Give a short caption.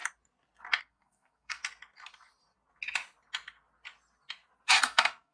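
Plastic tabletop finger basketball game in play: the flick lever snaps and small hollow plastic balls clatter off the backboard, hoop and plastic court in bursts of sharp clicks and rattles.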